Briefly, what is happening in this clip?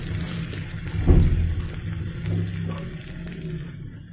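Sliced onion, carrot and peas stir-frying in a wok, a metal spatula scraping and clicking against the pan.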